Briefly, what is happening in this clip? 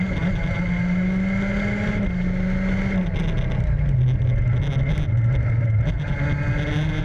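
A vehicle's engine heard from an onboard camera at speed on a race track, its pitch climbing and dropping several times as it is driven through the corners and straights, over a steady rush of wind and a thin high whine.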